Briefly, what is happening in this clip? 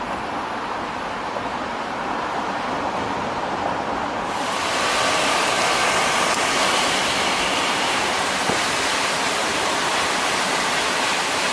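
Steady road and tyre noise of a moving car.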